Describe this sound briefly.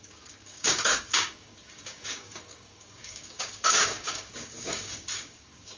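Short clacks and knocks of objects being handled.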